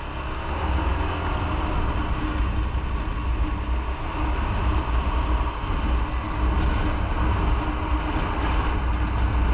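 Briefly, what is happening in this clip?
Motorcycle riding at speed, its engine running steadily under heavy wind rush and road rumble.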